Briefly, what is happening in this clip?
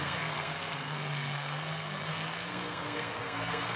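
Mud-bog trucks' big engines revving hard, the pitch climbing and falling again and again, as the trucks churn through deep mud.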